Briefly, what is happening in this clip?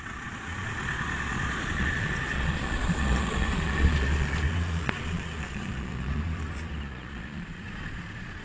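A road vehicle passing.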